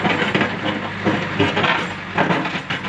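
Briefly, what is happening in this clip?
JCB 3DX backhoe loader's diesel engine running under hydraulic load.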